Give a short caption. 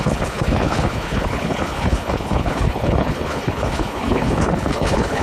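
Passenger train running at speed, heard from inside a coach: a steady rumble and rush with the clatter of wheels over the rails.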